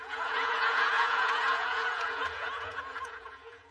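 Studio audience laughing after a punchline, swelling quickly and fading away over about three seconds.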